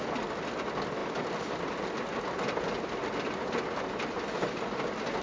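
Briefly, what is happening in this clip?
Heavy rain falling steadily.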